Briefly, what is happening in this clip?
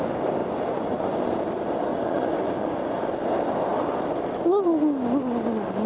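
Motorcycle on the move, heard on the rider's microphone: a steady rush of wind and engine noise.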